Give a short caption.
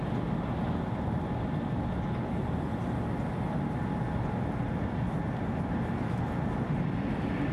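Shinkansen bullet train running at speed, heard from inside the passenger car: a loud, steady low rumble.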